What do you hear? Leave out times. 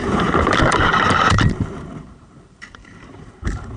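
Kayak hull crunching and scraping through a thin sheet of river ice.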